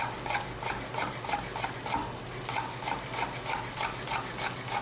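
Chef's knife finely slicing a garlic clove on a wooden cutting board, the blade tapping the board about four times a second in a steady rhythm.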